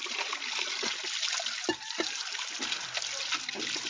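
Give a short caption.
Tap water running into an aluminium cooking pot as it is rinsed and scrubbed by hand.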